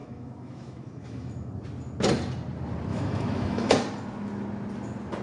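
Commercial glass exit doors with panic push bars clunking as they are pushed open and swing shut: two sharp clunks about a second and a half apart, then a fainter knock near the end, over a steady background of street noise.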